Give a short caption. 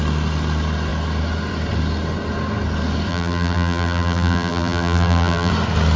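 Diesel tractor engines running under load while hauling a heavily loaded sugarcane trailer.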